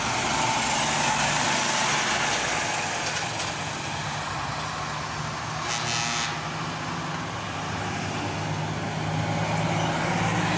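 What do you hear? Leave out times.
Trucks and other road vehicles driving past one after another, including an ex-military truck, their engine and tyre noise swelling as each one passes.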